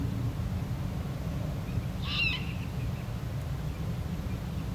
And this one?
Soundscapes > Nature
Mill St ambience and beaming full moon 08/19/2024
Night moon ambience
moon, ambience